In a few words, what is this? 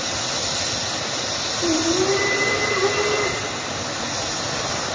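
steam locomotive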